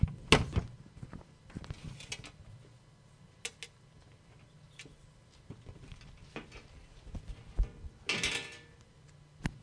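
Scattered knocks and clicks, like things being handled or moved, the loudest cluster about half a second in. There is a short rustle near the end, over a faint steady low hum of room noise.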